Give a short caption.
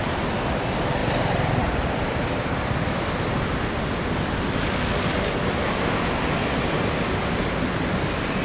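Steady wash of breaking surf and rain.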